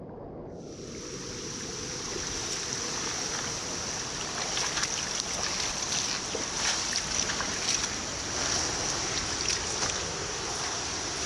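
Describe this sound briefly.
Steady loud rush of moving water, with wind on the microphone.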